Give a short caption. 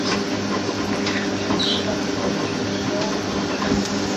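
Front-loading washing machine mid-wash, its drum tumbling a wet, sudsy load: a steady motor hum under the slosh of water and clothes, with occasional light clicks.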